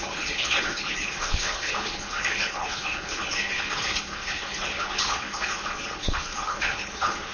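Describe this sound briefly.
A pug and a cat play-wrestling on a wooden floor: a steady soft crackle of scuffling fur, paws and mouthing, with a handful of sharp knocks scattered through.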